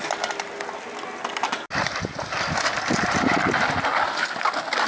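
Mountain bikes rolling over a loose dirt and gravel trail, the tyres crunching and the bikes rattling with scattered clicks. The sound cuts off for an instant about two seconds in.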